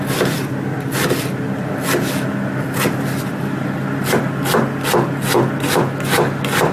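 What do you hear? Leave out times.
Kitchen knife chopping a red onion on a wooden cutting board: a few separate cuts.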